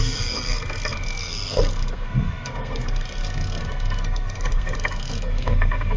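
Spinning reel whirring and clicking rapidly as a hooked fish is fought and reeled in, over the low, steady rumble of the boat's engine.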